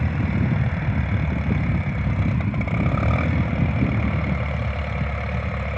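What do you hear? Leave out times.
A 1956 Case VAC tractor's four-cylinder engine running steadily at low speed as the tractor is driven across grass.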